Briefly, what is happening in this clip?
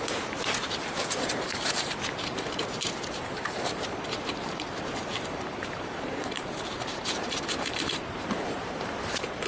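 Scattered light clicks and taps of tools and small metal parts being handled during hand work on an electric motor.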